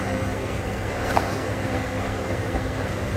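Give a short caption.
Steady low mechanical hum over a bed of background noise, with faint steady tones fading in and out and a couple of faint clicks late on.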